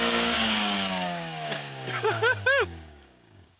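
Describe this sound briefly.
A car engine held at steady high revs during a burnout, under a broad hiss.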